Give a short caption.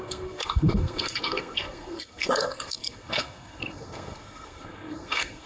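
Irregular metallic clicks and taps of a wrench working the timing-belt tensioner bolt on a Honda GL1100 engine.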